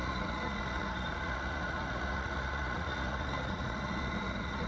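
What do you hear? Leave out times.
Motorcycle engine running steadily while riding along a gravel road, mixed with wind and road noise.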